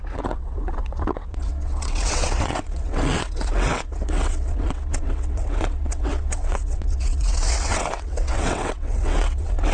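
Close-miked crunching and chewing of freezer frost: a dense run of crisp, crackly crunches, with a steady low rumble underneath.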